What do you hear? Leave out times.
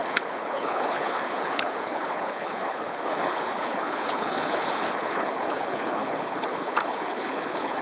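Choppy sea water splashing and sloshing close around a sea kayak, with waves washing over rocks: a steady rushing noise.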